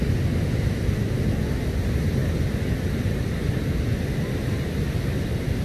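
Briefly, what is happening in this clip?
Steady low rumble of wind on the microphone mixed with breaking surf.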